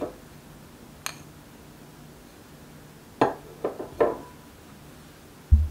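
Short clinks and taps of a stainless-steel mesh sieve resting on a metal mixing bowl as flour is added to it: a sharp click a little over half a second in, three quick knocks around three and a half seconds in, then a dull low thump near the end.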